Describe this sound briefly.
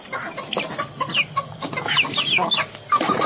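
Chickens clucking and giving many short, high, downward-sliding chirps as they feed on superworms.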